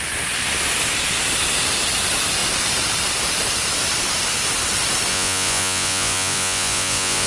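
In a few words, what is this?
sizzling burger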